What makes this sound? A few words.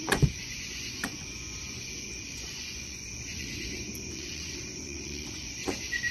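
car tailgate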